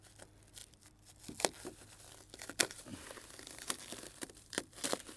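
Clear plastic wrapping being pulled, torn and crumpled off a plastic sled tub: scattered crinkling crackles with a few sharper snaps.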